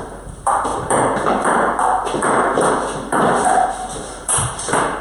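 A table tennis rally: a celluloid ball clicking off the paddles and bouncing on the table, about ten sharp clicks at roughly two a second, each with a short echo off the garage's hard walls and floor.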